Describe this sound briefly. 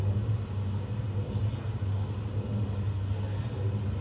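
A continuous low droning hum with a few overtones above it, swelling and fading slightly in level.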